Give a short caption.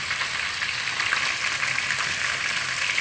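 Chicken feet frying in an aluminium pot: a steady sizzling hiss.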